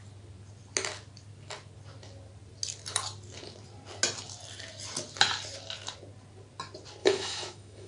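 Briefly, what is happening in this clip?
A person chewing crunchy homemade snack food (chatpate and pani puri), with irregular crisp crunches.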